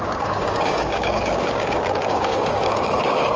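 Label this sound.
model steam train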